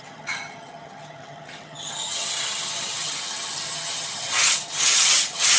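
Steam hissing out of the top valve of a steam car-wash boiler as the valve is opened. A hiss builds from about two seconds in, then becomes loud blasts that break off briefly a few times.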